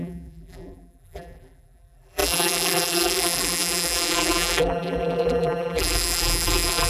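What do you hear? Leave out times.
Table saw running and cutting through a thin plywood sheet: a loud, steady whir whose pitch wavers as the blade is loaded.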